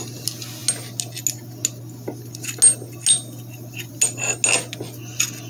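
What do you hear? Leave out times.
Small steel puller jaws and fittings clicking and clinking against each other as they are fitted by hand into a slide hammer's three-jaw puller head, in irregular taps with a few louder clinks.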